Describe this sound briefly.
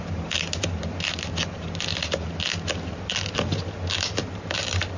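Hands squeezing and kneading slime, giving rapid small sticky clicks and pops. The sound changes at two hard cuts.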